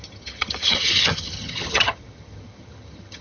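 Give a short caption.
Paper and sticker sheets handled for journal decorating.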